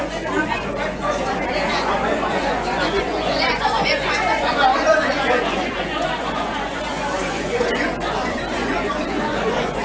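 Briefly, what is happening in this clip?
Indistinct chatter of many people talking at once in a large hall, with no single voice standing out.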